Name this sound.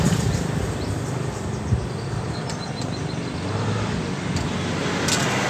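road traffic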